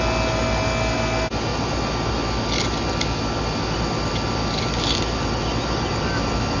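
A fillet knife slicing along a flathead catfish, heard as three faint, brief rasps about two seconds apart over a steady low hum.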